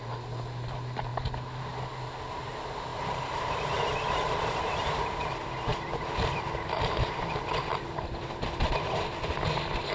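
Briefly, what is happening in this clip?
Small skiff underway: its motor drone mixed with wind buffeting the microphone and water rushing past the hull.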